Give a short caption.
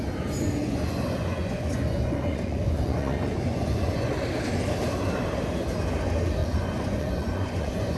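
CSX doublestack intermodal freight train rolling through a grade crossing at speed: a steady rumble with the clatter of steel wheels on the rails as the well cars go by.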